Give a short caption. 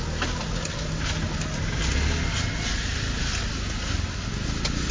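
Street traffic: motor vehicle engines running and passing.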